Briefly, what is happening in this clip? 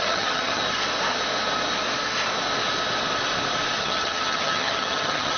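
Electric vacuum running steadily as one even whine while it sucks dirt and mouse-nest debris off the top of an engine.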